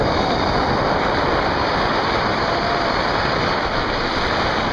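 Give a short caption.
Zipline ride.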